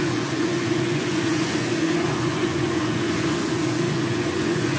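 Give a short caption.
Steady, unchanging hum with an even hiss over it while chicken and potatoes fry in a wok on a gas stove.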